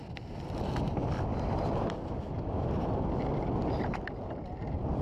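Wind buffeting the microphone: a loud, unsteady rumbling rush, with a few light knocks and scrapes mixed in.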